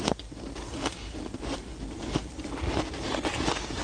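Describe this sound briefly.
A person biting and chewing soft, frosty ice, a dense run of crisp crunches and crackles.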